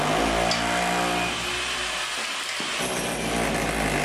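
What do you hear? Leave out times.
Handheld electric rotary hammer chiselling a channel into a concrete-block wall: continuous hammering and grinding noise of the bit breaking out the block.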